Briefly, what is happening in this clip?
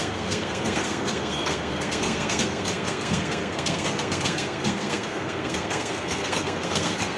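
Computer keyboards being typed on fast by several typists at once: a dense, steady clatter of key clicks.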